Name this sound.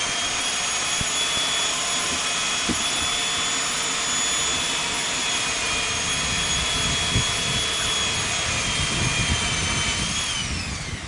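motor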